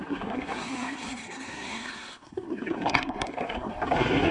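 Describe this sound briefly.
Scuba diver breathing through a regulator underwater: the hiss of each inhale.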